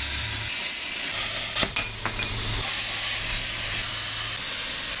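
Handheld plasma cutter hissing steadily as it cuts through quarter-inch-thick steel, with a sharp crack about two seconds in.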